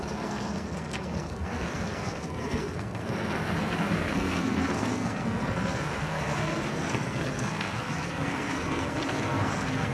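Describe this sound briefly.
Model camel-class steam locomotive and tender running along the layout track: the steady whir of its small electric motor and the rattle of its wheels on the rails, with a few small clicks.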